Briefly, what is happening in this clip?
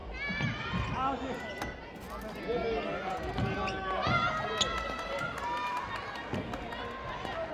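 Sports-hall ambience during a junior badminton tournament: children's high-pitched voices calling and chattering from around the hall, with a few sharp knocks of shuttlecock hits and feet on the wooden floor.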